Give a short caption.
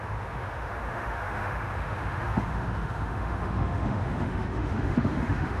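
Twin-engine narrowbody airliner's jet engines spooling up for takeoff. The noise grows steadily louder as the aircraft accelerates down the runway toward the listener.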